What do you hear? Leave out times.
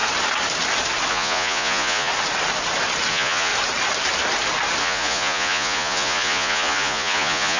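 Steady rain falling on a surface: a continuous dense hiss of drops with individual splatters ticking through it.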